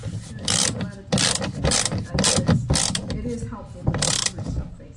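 Hand ratchet clicking in a series of short bursts as it tightens the bolt on a battery's negative terminal, clamping the cable lug down.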